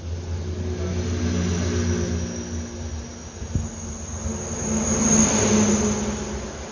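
A motor engine drones steadily, swelling to its loudest about five and a half seconds in, with a thin high whine over it. A single light knock comes about three and a half seconds in.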